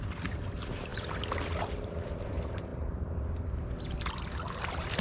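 Water splashing and sloshing as a hooked carp thrashes at the surface and a person wades with a landing net to scoop it.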